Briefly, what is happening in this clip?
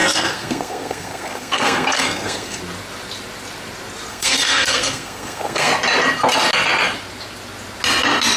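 Dishes, plates and pots clinking and clattering as they are handled, in irregular clusters.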